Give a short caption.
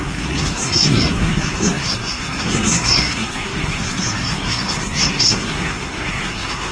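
Small garden birds chirping in short, high, scattered calls.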